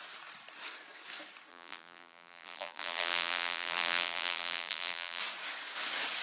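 Black plastic garbage bag rustling and crinkling as a toddler tugs it off a wrapped ride-on bike, with a few small clicks; it dips quieter around one and a half seconds in, then crinkles on steadily.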